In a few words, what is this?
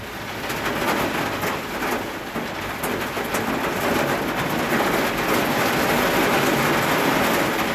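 rain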